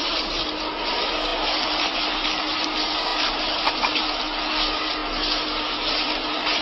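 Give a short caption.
Steady, harsh rushing noise like static.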